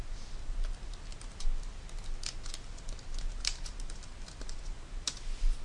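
Typing on a computer keyboard: irregular keystrokes spread over several seconds.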